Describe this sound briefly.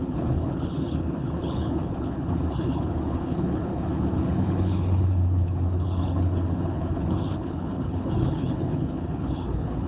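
Inside a truck cab: the truck's diesel engine running with a steady low rumble and tyre noise as it rolls slowly along the roadside shoulder.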